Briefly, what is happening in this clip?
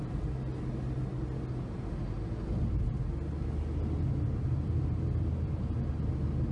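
Car driving on a road: a steady low rumble of engine and tyre noise whose hum shifts with speed.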